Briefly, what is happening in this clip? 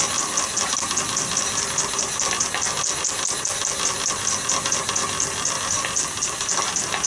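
1929 Meccano steam engine's single-acting oscillating cylinder running in steam: a quick, even beat of exhaust puffs over a steady hiss. The beats grow gradually quieter.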